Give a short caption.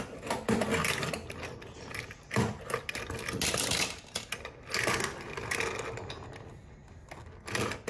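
Diecast toy cars clattering together on a wooden table: metal bodies and small wheels knock, click and roll against one another in a long run of rapid clacks that swells and eases off in waves.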